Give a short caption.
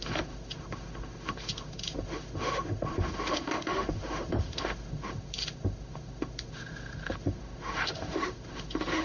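A red network cable and a small plastic cable stripper handled on a wooden tabletop as the cable's outer jacket is stripped.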